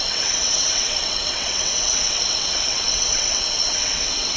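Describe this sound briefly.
Tropical forest insect chorus: several insects shrilling steadily at high pitch.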